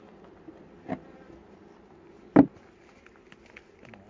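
A wooden hive cover being set down on a Langstroth beehive super: a light knock about a second in, then a much louder, sharp wooden knock about two and a half seconds in, over a faint hum of bees.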